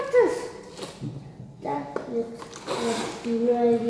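Children's voices making wordless vocal sounds: a short falling cry near the start, then drawn-out held notes in the second half.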